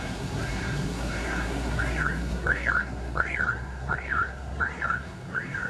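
A vehicle alarm chirping in a repeating rise-and-fall pattern, about two chirps a second, loudest in the middle. A low steady hum underneath stops about five seconds in.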